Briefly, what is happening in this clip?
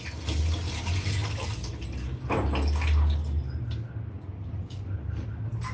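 Water running in several spells of hiss, starting and stopping, over a steady low hum.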